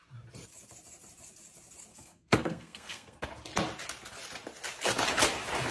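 Sheets of notebook paper being crumpled up in the hands: quiet rustling at first, then a sudden loud crackling about two seconds in that keeps going.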